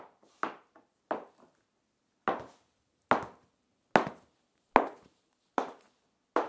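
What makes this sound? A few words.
high heels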